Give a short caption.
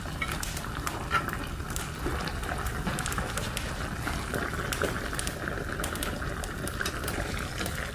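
Wood embers crackling with frequent sharp pops.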